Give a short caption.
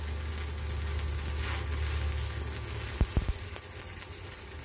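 Stick-welding arc running a bead on a steel tube bracket.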